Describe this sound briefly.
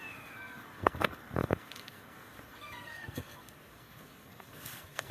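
Kittens meowing repeatedly: drawn-out, thin calls that slide down in pitch.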